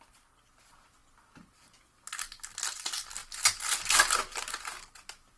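Crinkling of a foil trading-card pack wrapper being handled, a crackly rustle lasting about three seconds from a little past the middle, with a few light clicks of cards being moved before it.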